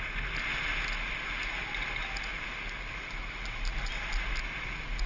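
Wind buffeting the microphone of a helmet camera on a moving bicycle, over a steady hiss of tyres rolling on asphalt, with faint irregular ticking.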